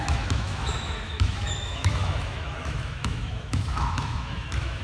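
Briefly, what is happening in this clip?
Pickup basketball game in a gymnasium: a basketball bouncing on the hardwood floor in repeated sharp knocks, with players shouting and talking, all echoing in the large hall.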